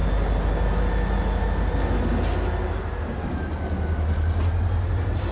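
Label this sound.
freight train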